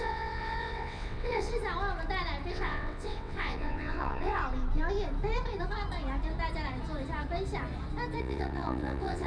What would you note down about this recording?
In the Plaza, Traffic Sound, Festivals